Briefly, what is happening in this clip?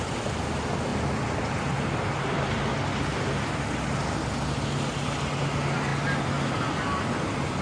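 Band sawmill running steadily while a log is fed through the blade.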